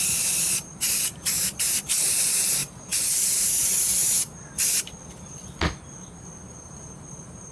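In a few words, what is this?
spray can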